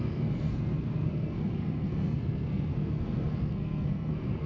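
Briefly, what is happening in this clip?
Steady low drone inside the cabin of an Airbus A350-900 over the wing, its Rolls-Royce Trent XWB-84 engines and the airflow heard during the climb after takeoff.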